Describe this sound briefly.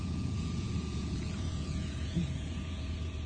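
Steady low rumble of vehicles and running machinery.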